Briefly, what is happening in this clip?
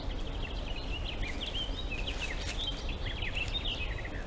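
Songbirds singing in woodland.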